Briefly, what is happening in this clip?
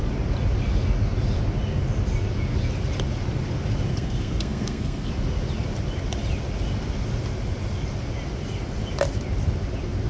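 Aldabra giant tortoise biting and chewing cucumber: scattered faint wet crunches over a steady low rumble.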